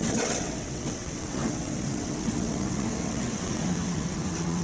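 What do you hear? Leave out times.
Cars driving slowly past on a road, their engines and exhausts humming steadily.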